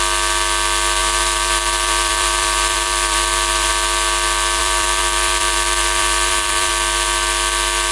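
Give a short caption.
Steady electrical hum and buzz made of several fixed tones over a faint hiss, unchanging in pitch and level.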